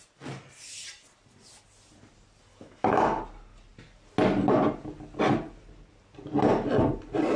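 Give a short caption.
Red Bessey pipe clamp head being fitted onto a metal pipe and slid along it: loud metal knocks and scrapes of the clamp on the pipe.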